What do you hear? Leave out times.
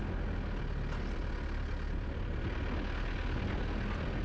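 A motor vehicle's engine running while driving, its pitch rising and falling with changing revs over a steady haze of running noise. The sound starts and cuts off abruptly.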